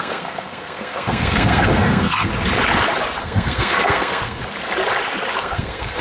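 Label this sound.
wind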